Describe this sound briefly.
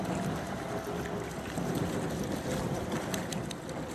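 Splashing and sloshing of several dogs and a person wading through shallow river water, many small splashes over a steady rushing background.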